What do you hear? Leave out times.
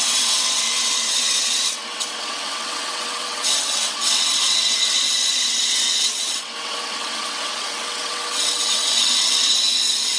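Small tile cutter's diamond wheel running steadily with a motor whine, while the teeth of a carbide table-saw blade are ground against it.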